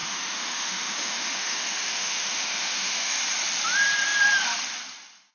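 Steady rush of a stream pouring over smooth rock slabs at a waterfall, fading out near the end. About three and a half seconds in, a short high call sounds once, held and then dropping.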